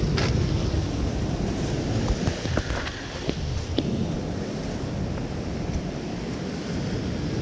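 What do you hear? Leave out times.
Wind blowing on the microphone over a low rumble of surf against the rocks, with scattered bursts of rustling and crinkling from a plastic bag being handled and footsteps scuffing on rock.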